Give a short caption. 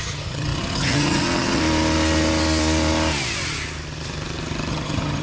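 Two-stroke gas pole saw running at full throttle through four long cuts, dropping back with quick falls and rises in pitch between them.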